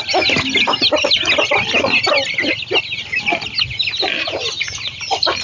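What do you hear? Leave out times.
Chickens clucking and small chicks peeping continuously as they feed on scattered rice, with many short sharp clicks throughout.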